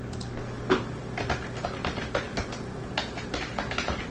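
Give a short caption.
Typing on a computer keyboard.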